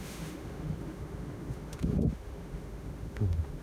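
Wind buffeting the microphone: a low rumble with a louder gust about two seconds in and a smaller one shortly before the end, with a few faint clicks.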